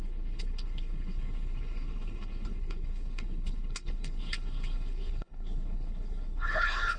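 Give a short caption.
Steady low rumble of a car heard from inside the cabin, with scattered light clicks and taps.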